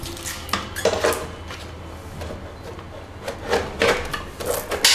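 Plastic parts of a BenQ GL2450H monitor stand being handled and pushed together: a series of knocks and clicks, the loudest a sharp snap near the end as the clip-on stand locks into place.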